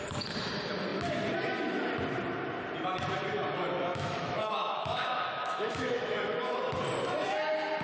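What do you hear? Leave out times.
Basketball dribbled on a sports-hall floor.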